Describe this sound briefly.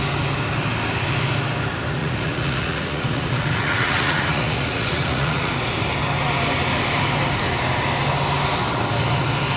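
Towboat's diesel engines pushing a heavy barge tow upstream: a steady low drone with a slow throb. The engines are laboring under the load.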